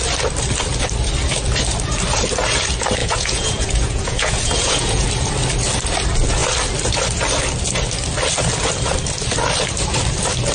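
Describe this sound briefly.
A hand kneading and squeezing thick wet paste in a plastic basin: a busy run of wet squelches and sticky clicks as fingers push through and pull out of the mixture.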